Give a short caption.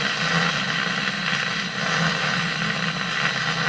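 Handheld wand milk frother whirring steadily in hot milk.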